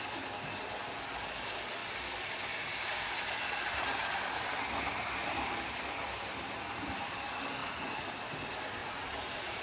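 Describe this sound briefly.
Model trains running around a table-top layout: a steady hissing running noise of motors and wheels on the track.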